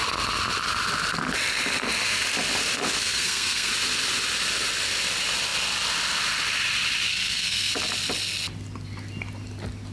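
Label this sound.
fries and soda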